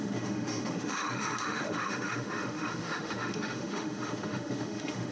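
Tabletop wet grinder running, its stone rollers turning in the steel drum and grinding onion and curry leaves into sorghum batter: a steady low hum, with rattling and scraping from about one to three seconds in.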